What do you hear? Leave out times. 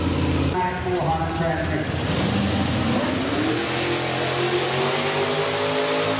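Econo Rod class pulling tractors under full throttle pulling the sled.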